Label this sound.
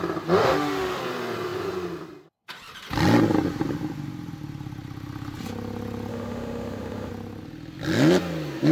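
car engine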